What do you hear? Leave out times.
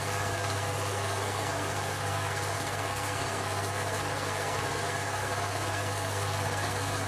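Steady, unchanging machine hum at one pitch.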